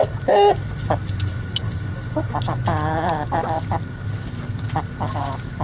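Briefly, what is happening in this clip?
Chickens clucking and squawking: a string of short, loud calls.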